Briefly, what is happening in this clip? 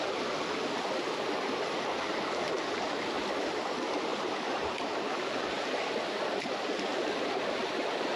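Steady rush of water flowing in a small ditch, an even unbroken hiss.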